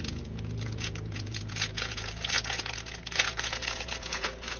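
Crinkly plastic packaging being handled, a noisy run of irregular crackles and rustles that grows busier toward the end.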